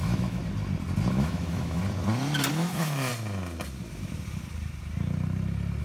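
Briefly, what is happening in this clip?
Mitsubishi Eclipse's turbocharged four-cylinder engine revving hard, the revs climbing and falling again and again on a stationary launch attempt while the tyres spin on the grass.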